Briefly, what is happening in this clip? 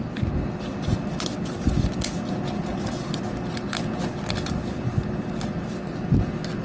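Die-cut pieces being pressed out of a thin card punch-out sheet, with paper handling: scattered irregular sharp little snaps and crackles, and a few soft knocks.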